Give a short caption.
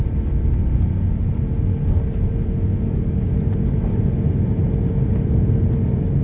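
Airbus A380 cabin sound while taxiing: the steady low rumble of its Rolls-Royce Trent 900 engines at taxi power.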